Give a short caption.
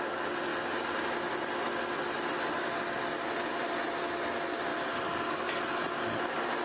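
Monarch Model K metal lathe running steadily under power while a carbide insert cuts a 20-threads-per-inch thread on a steel arbor. The sound is a constant mechanical hum with several steady tones, and a couple of faint ticks.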